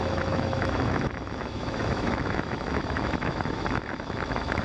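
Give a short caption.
Motorcycle engine running at low speed.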